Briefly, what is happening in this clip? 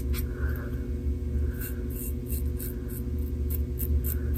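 Rockwell 6C double-edge safety razor cutting short hair on a lathered scalp around the ear.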